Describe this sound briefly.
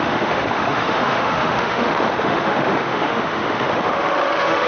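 BMW K1200R Sport's inline-four engine running under way in the rain, under a steady rush of wind and rain noise.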